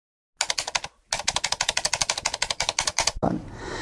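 Rapid computer-keyboard typing clicks, about a dozen keystrokes a second, with a brief pause about a second in, stopping abruptly about three and a half seconds in.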